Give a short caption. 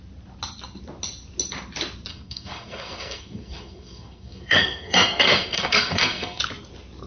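Eating sounds: chewing with small clicks.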